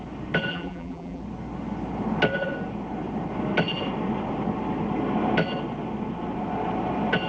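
Hammer blows on steel in a locomotive shop: five sharp, ringing metal clanks spaced about one and a half to two seconds apart, over steady background shop noise.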